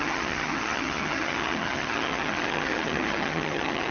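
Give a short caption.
Creek water running steadily over rock shelves and small cascades.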